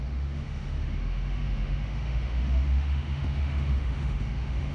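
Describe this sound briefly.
Scania N230UB single-decker bus heard from inside the passenger saloon: the engine and cooling fan run with a deep drone that swells and eases, and a faint high whine. The cooling fan runs all the time because its sensor is broken.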